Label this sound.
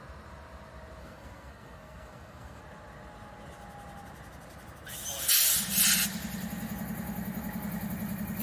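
diesel locomotive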